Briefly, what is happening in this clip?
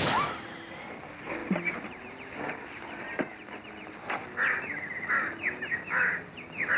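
Jungle bird calls from an old black-and-white film's soundtrack playing on a television: many short chirps and quick trills. A few sharp clicks come through.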